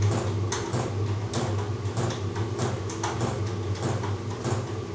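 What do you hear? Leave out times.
Small clicks and scrapes of a wall light switch being handled and fitted to the wall.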